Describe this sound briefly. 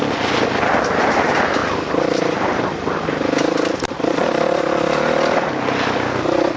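Dirt bike engine revving up and down as it is ridden over a dirt track, its pitch rising and falling again and again.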